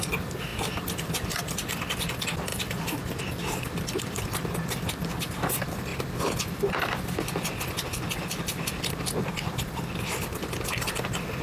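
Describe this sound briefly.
A person eating quietly: chewing, with scattered light clicks and taps from tableware, over a faint steady hum.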